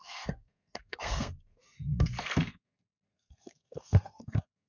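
White cardboard phone box handled close to the microphone: three scraping, rustling sweeps, then a quick run of sharp taps and clicks about three and a half seconds in.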